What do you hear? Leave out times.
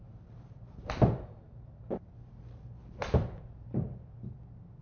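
Titleist T200 iron striking golf balls off a hitting mat.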